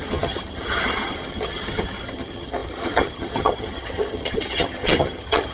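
Hands pressing a new rubber refrigerator door gasket's tongue into the door's groove: faint rubbing and scattered small clicks, with two sharp clicks about five seconds in.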